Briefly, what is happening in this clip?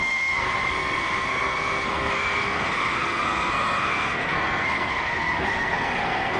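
Porsche GT3 Cup race car's flat-six engine heard from inside the cockpit, running at high revs.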